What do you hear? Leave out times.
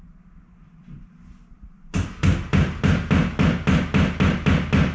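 A few scattered knocks and handling sounds.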